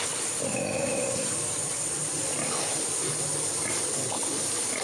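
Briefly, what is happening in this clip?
Feral hogs grunting intermittently in the brush over a steady high hiss.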